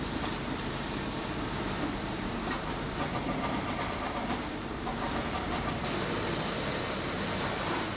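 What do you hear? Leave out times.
Tracked demolition excavators, one a JCB JS240, running their diesel engines steadily, with repeated knocks and clatter of broken concrete and steel.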